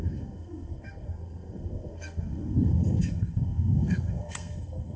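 Geese honking in short calls about once a second, over a low wind rumble on the microphone. About three-quarters of the way through comes a single sharp click: a wedge striking a golf ball.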